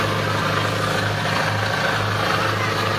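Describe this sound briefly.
A boat's engine running steadily under way.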